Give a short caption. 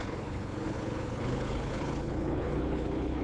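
Small bike's engine running steadily under way on a rocky dirt trail, with a continuous low wind rumble on the microphone.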